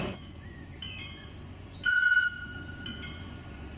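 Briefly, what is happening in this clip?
Frichs 1952 six-cylinder diesel locomotive running.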